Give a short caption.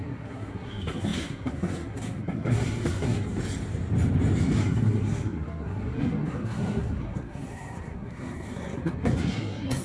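Double-stack intermodal freight train rolling past close by: a low rumble of wheels on rail that swells and fades as the cars go by, with repeated clicks and clatter from the wheels.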